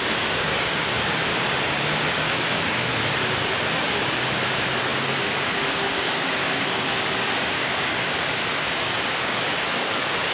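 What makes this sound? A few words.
rain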